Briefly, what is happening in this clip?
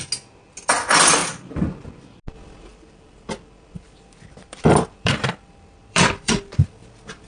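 Steel spoons clinking and rattling against each other as they are handled on a kitchen towel: a series of short, sharp clinks in irregular clusters with quiet gaps between.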